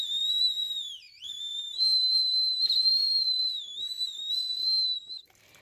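Stainless-steel milk cooker whistling on a gas burner: one steady high whistle that wavers a little, dips sharply in pitch about a second in, then recovers and stops about half a second before the end. The whistle is the steam escaping from the cooker's water jacket as it boils, the sign that the milk is heated through.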